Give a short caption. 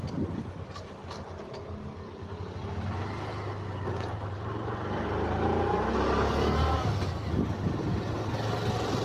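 Vehicle engine running while driving along a road, with steady road and wind noise.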